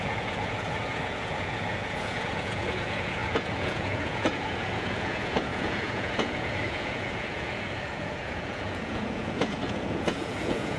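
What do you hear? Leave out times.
Class 47 diesel locomotive passing close by, its Sulzer twin-bank engine giving a steady low drone that fades as it draws away.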